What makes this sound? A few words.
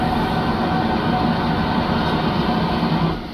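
steam whistle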